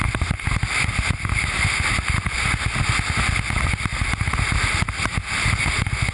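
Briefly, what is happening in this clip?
Wind buffeting the microphone over the rush of water under a windsurf board planing across chop, with a dense, irregular patter of slaps as the hull hits the waves.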